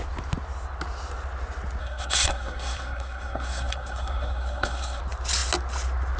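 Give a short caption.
Footsteps and handling noise from a camera on a tripod being carried through a wheat field: scattered small clicks and rustles.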